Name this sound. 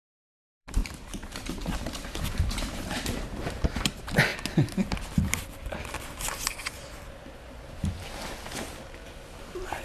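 puppies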